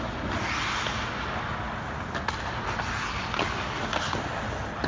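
Hockey skates scraping across the ice, loudest about a second in, with several sharp cracks of sticks and pucks striking.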